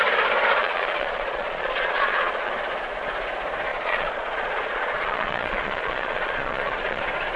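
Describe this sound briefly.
Steam locomotive 60163 Tornado, a three-cylinder Peppercorn A1 Pacific, climbing Shap with a passenger train: a steady rush of locomotive and train noise that swells and eases a little.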